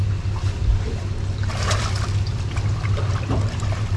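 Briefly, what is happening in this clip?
Water trickling steadily over a low, even hum.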